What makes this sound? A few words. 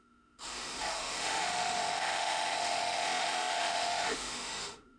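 jigsaw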